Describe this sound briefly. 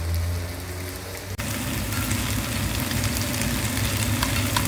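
Sliced onions tipped into a frying pan with light clicks and taps.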